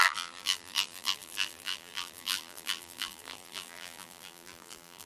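Small Brussels Griffon barking in short, quick yaps, about three a second, loudest at the start and growing fainter.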